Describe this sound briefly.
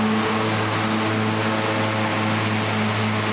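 Case IH tractor working at steady revs, driving McHale front and rear mower-conditioners through standing grass: a continuous machine hum made of several steady tones that hold constant in pitch.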